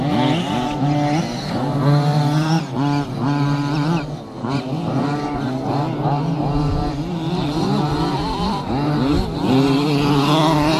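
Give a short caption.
Several 1/5-scale petrol RC off-road trucks racing, their small two-stroke engines buzzing and revving over each other, the pitch rising and falling constantly as they accelerate and back off.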